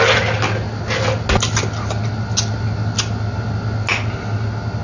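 A short breathy rush right after a drink from a mug, then four sharp eating clicks and smacks spread over the next few seconds as chicken feet are pulled apart and eaten, the loudest about one and a half seconds in and another near the end.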